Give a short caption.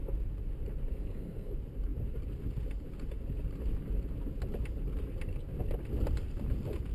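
Inside the cab of a 4x4 crawling over a rocky mountain trail: a low engine and drivetrain rumble.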